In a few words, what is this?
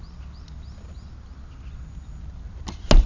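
arrow impact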